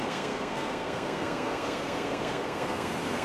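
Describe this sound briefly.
Interior noise of an R160 subway car running through a tunnel: a steady loud rumble of wheels on track with a few clicks over rail joints.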